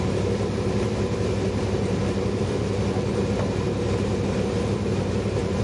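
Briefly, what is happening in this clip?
Large band sawmill running steadily, a constant machine drone with several held tones and no change in speed or load.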